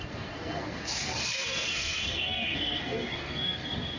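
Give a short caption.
Vehicle horns honking in passing street traffic over a steady background noise.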